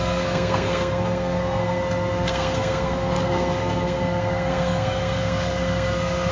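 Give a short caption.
Truck-mounted tree crane running steadily under a grapple saw, its engine and hydraulics holding one constant whining tone.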